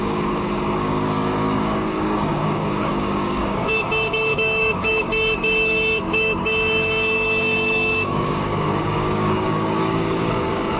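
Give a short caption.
A vehicle's engine running under way, its pitch rising and falling.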